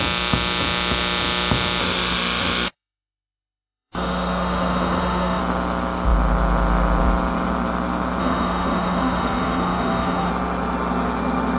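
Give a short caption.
A steady electrical hum made of many sustained tones, with a few faint clicks.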